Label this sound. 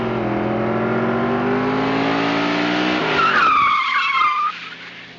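car engine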